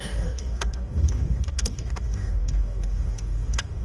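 Low, steady rumble inside a car cabin, with a few faint clicks.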